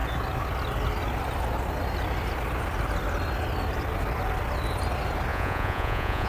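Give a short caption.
Antonov An-225 Mriya's six turbofan engines at takeoff power: a loud, steady jet roar as the aircraft lifts off and climbs.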